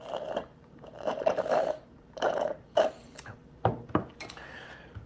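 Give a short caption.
A man burping repeatedly: a string of loud belches, one after another with short pauses, after downing a glass of carbonated energy drink.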